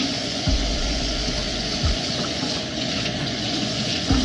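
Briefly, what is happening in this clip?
Kitchen pull-down faucet running in a steady stream, the water splashing over wet dreadlocks and into the sink.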